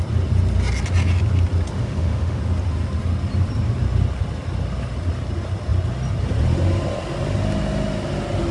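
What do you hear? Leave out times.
Motorboat engine running under way, with water splashing against the hull.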